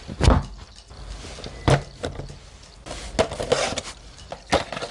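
Cardboard toy box handled on a cutting mat: a few knocks as it is set down and turned, then scratching and scraping as a craft knife slits it open.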